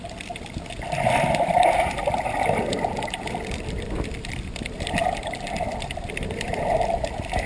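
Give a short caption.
Muffled underwater sound picked up by a submerged camera: water sloshing and gurgling in uneven swells.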